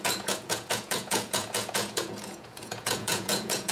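Wire whisk beating a wet batter of butter, condensed milk and eggs in a glass bowl, clicking against the bowl about six times a second, with a brief slackening about halfway through.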